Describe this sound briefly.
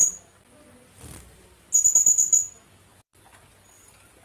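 Philippine hanging parrot (kulasisi) calling.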